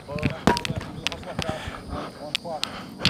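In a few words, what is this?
impact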